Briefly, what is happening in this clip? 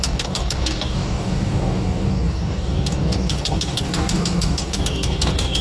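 Metal whisk beating raw egg in a stainless steel mug.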